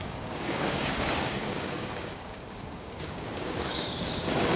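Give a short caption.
Heavy plastic silage sheeting rustling and crackling in repeated swishes as it is grabbed, dragged and bundled up by hand.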